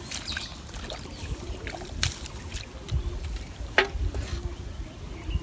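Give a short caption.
Small splashes, trickles and squelches as hands grope through the shallow muddy water of a rice field drain, in scattered irregular bursts over a faint low rumble.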